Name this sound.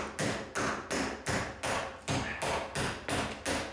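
hammer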